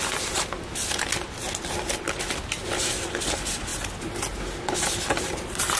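Plastic-feel polymer banknotes rustling and crinkling as they are handled, sorted and flicked through one by one, with many short irregular clicks.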